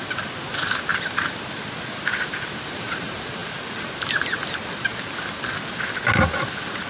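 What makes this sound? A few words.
bird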